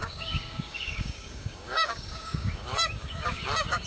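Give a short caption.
Birds calling.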